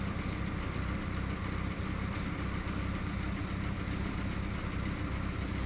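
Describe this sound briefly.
A mobile dimension sawmill's engine running steadily.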